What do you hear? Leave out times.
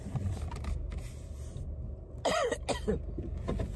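Steady road and engine rumble inside a moving car.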